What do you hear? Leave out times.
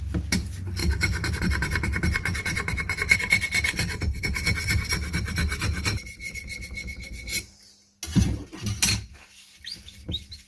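Metal putty knife scraping a paper label off a glass wine bottle.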